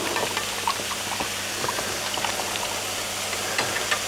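Minced beef and diced peppers frying in a wok: a faint, even sizzle with scattered small pops and crackles.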